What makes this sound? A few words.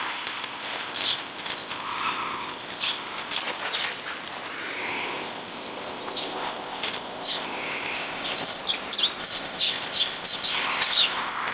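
birds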